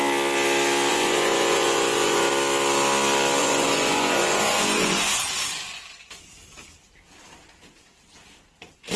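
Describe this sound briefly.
Electric SDS rotary hammer with a pointed chisel bit breaking up brick and mortar.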